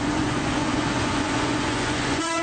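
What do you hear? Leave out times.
Heavy truck engine running steadily under load, with road noise, heard from inside a following vehicle's cab.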